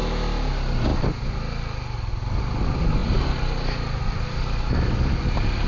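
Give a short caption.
Honda CB150X motorcycle's single-cylinder engine running steadily while riding over a rough, broken road, with a few short knocks from the bumps.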